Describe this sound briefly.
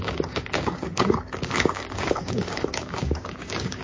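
A pit bull licking peanut butter off a plastic bag: a rapid, irregular run of licks with the plastic crinkling under its tongue.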